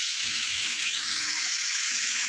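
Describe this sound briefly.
Blue swimmer crabs sizzling in a hot metal wok over a wood fire: a steady, even hiss.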